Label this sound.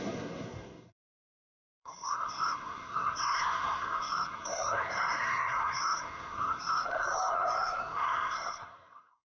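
frogs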